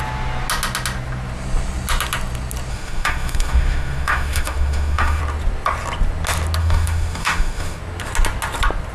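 Irregular sharp clicks and ticks as the knob of a crossbar glue-pull dent puller is twisted to draw a dent out of a motorcycle fuel tank, over a low steady hum.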